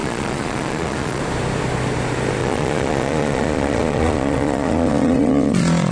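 A motor vehicle's engine approaching and passing close by. Its hum grows louder, then drops in pitch as it goes past about five and a half seconds in. Under it runs the constant rush of a fast-flowing river over rocks.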